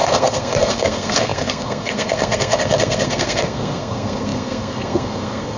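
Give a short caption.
Toothbrush bristles scrubbing the body of an old film SLR camera in quick, scratchy back-and-forth strokes.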